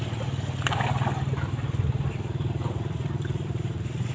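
A small engine running steadily at an even speed, with a short scratchy rustle about a second in.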